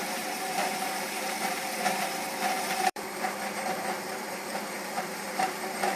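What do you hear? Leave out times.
Metal-cutting band saw running and cutting through a metal bar, a steady machine drone with a rasping cut.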